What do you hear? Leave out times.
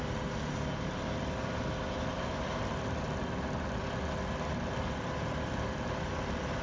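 1975 Land Rover Series III 109's 2.25-litre three-bearing diesel engine and drivetrain heard from inside the cab while driving.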